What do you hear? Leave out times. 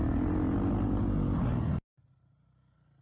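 Dirt bike engines revving in cut-together clips.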